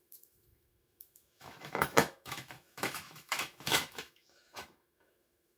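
Small metal interchangeable heads for snap ring pliers clicking and rattling as they are handled. A cluster of clatter lasts about three seconds.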